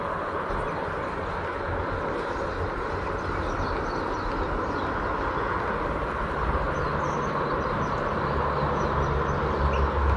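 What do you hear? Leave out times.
Steady outdoor background noise at the waterside.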